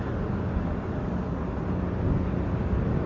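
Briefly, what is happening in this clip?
Steady low engine rumble with a faint even hum, carrying across the harbour water.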